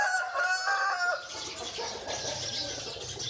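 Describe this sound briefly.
Fighting roosters crowing again and again.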